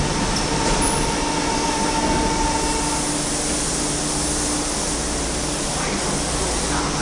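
Tozai Line subway train standing at an underground platform, giving a steady low rumble and hum. Two thin held tones run over it; the higher one stops about two and a half seconds in, while the platform screen doors and train doors open.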